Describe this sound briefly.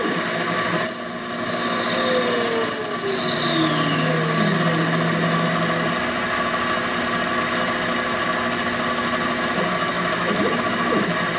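CNC lathe turning a Delrin rod, its spindle running with a steady hum while a carbide insert cuts the dome-shaped end.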